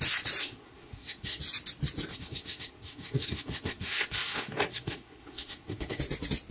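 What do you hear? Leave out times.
Hand sanding with quick, short rubbing strokes, in runs broken by several brief pauses.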